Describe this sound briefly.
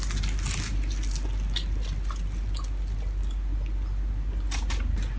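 Close-miked eating with the hands: chewing and wet mouth and lip smacks as a person eats rice and fried dried milkfish.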